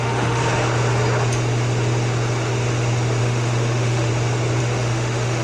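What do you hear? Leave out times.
Metal lathe running under power: the spindle and gear train turn with a steady deep hum and a higher whine while a boring bar takes threading passes inside a bore for a two-start internal thread.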